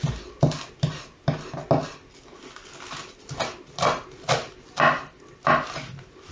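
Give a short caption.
Chef's knife chopping fresh parsley on a wooden cutting board: irregular knocks of the blade on the board, coming in quick runs of strokes with short pauses between.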